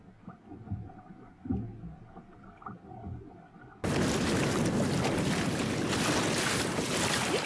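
Water lapping against a kayak's hull, quiet, with a few small knocks. About halfway it jumps suddenly to a loud, steady rush of wind and water across the microphone, which drops out for a moment near the end.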